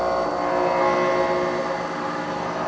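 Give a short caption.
CNC milling machine cutting a part held in a vise.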